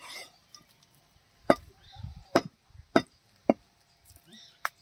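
Heavy butcher's knife chopping goat liver on a wooden chopping block: five sharp knocks of the blade striking the wood at uneven intervals, the last one lighter.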